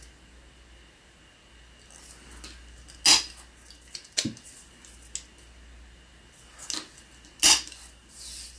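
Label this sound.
hole punch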